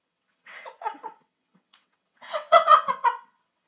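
A person giggling in two bouts: a short one under a second in and a louder, longer one about two and a half seconds in.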